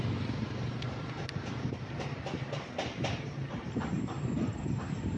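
A motor vehicle's engine running close by: a steady low drone with a fast, uneven clatter over it.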